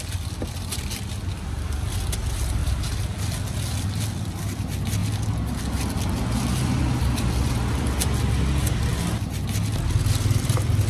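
Road traffic going by: a steady low engine rumble that swells louder over the last few seconds, with faint scattered clicks of a knife cutting fruit.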